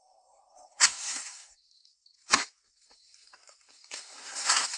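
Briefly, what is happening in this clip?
Sharp chops and cracks of a pole-mounted dodos (chisel harvesting blade) striking frond bases high on a tall oil palm.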